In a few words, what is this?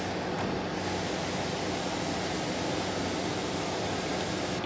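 ambient noise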